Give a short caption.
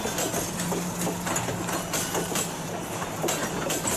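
Passenger coaches of a train rolling past at close range, their wheels clicking and rattling steadily over the rail joints.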